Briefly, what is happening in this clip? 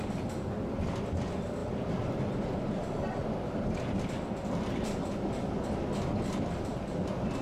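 Tram running along the track, a steady rolling rumble with scattered light clicks from the wheels over the rails.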